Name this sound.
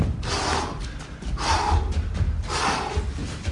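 breathing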